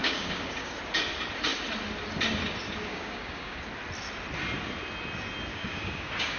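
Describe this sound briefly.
A Class 197 diesel multiple unit runs in slowly over the station points: steady running noise.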